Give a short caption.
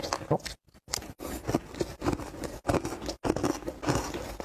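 Close-miked crunching and chewing of mouthfuls of dry, frozen shaved ice, a dense, irregular run of crisp crunches with a few brief gaps.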